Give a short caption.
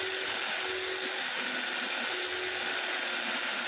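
Electric drill running steadily, spinning an abrasive wheel against a hand-held camshaft lobe with a steady grinding hiss. The drill's tone falters briefly a few times as the lobe presses on the wheel. The cam lobe's peak is being ground down to lower its lift.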